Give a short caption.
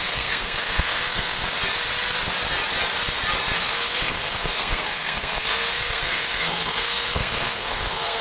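Electric angle grinder with a sanding disc running steadily against a car body panel, grinding the paint down to bare steel. A steady motor tone sounds over the rasp of the disc on the metal.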